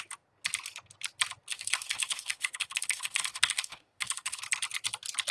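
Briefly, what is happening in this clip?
Fast, continuous typing on a Ducky DK1087 mechanical keyboard with Cherry MX Blue switches: a dense stream of clicky keystrokes, broken by a few brief pauses.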